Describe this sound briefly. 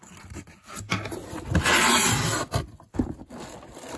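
Cardboard shipping box being pulled and torn open by hand: scraping and rustling of cardboard in irregular bursts, with a few sharp knocks.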